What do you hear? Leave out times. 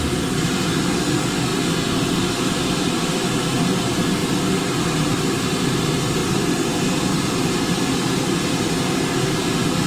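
Steady rushing roar from BR Standard Class 5 steam locomotive 73156, even throughout, with no clear exhaust beat.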